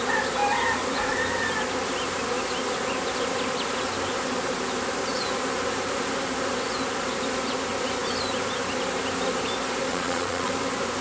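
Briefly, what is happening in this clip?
Steady buzzing hum of a honeybee swarm, many bees flying around and crowding the entrance of a swarm trap as the swarm moves in.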